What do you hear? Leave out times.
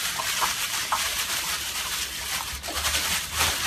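Thin plastic carrier bags crinkling and rustling as they are folded and rolled up tightly by hand, nearly continuous.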